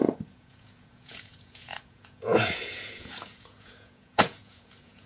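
Plastic-wrapped firecracker packs being handled: soft crinkling and rustling of the shrink-wrap, with one sharp tap near the end.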